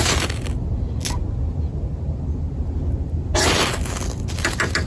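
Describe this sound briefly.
Dead leaves and pine needles rustling and crackling as they are handled and heaped into a tinder pile, in scattered short bursts.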